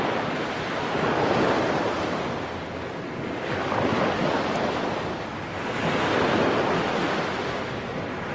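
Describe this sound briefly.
Small sea waves breaking and washing up a sandy beach.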